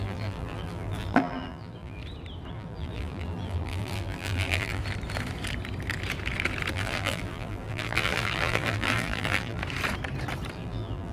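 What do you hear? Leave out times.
Brown kraft-paper wrapping crinkling and rustling as a package is unwrapped by hand, in two spells of handling.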